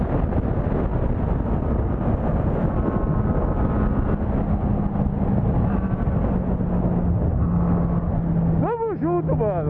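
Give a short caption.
Honda Hornet 600's inline-four engine running at high speed, largely buried under loud wind rush over the camera microphone.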